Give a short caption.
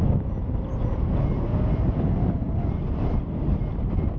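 Wind rushing over the camera microphone in paraglider flight: a loud, steady, low rumbling buffet.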